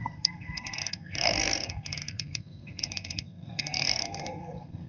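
Spinning fishing reel ratcheting in several short bursts of rapid clicks, as line runs under the load of a bent rod.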